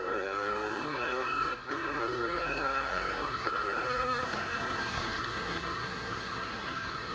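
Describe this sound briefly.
KTM EXC 300 two-stroke dirt-bike engine under hard riding on board the bike, its pitch climbing on acceleration and falling off into corners over and over, with a few short breaks in the sound.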